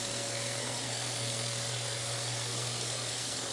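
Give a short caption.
Rotary floor buffer screening a hardwood floor, its motor running with a steady hum that swells and eases slightly as the machine is swung, over the hiss of its attached dust-extraction vacuum.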